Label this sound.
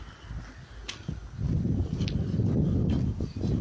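microphone noise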